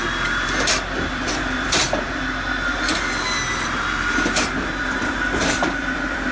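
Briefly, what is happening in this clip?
Posch SpaltFix S-375 circular-saw firewood processor running with a steady hum and a high whine.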